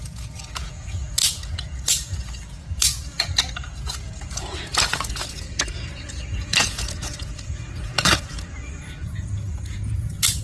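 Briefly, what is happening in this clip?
Dry sticks cracking and knocking as firewood is laid over the fire pit's ashes.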